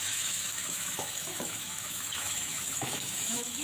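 Raw chicken pieces sizzling steadily in hot oil with fried garlic in a wok as they are added, with a few light knocks along the way.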